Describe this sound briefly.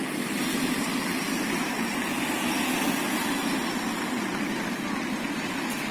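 Road traffic.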